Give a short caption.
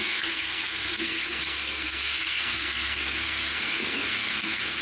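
Mushrooms sizzling in hot oil in a wok as they are stirred and scraped with a metal spatula, with a few sharp clicks of the spatula against the pan.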